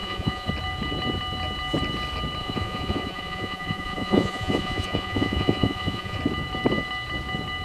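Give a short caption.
Level-crossing warning bells of a Dutch automatic half-barrier crossing ringing steadily at several pitches while the barriers come down ahead of a train, with wind rumbling and gusting on the microphone.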